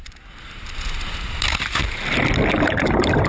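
Wind rushing over a body-worn camera's microphone during a free fall of about 40–50 feet, growing louder, then a hard splash into lake water about one and a half seconds in. After the entry, churning, bubbling water is heard with the camera under the surface.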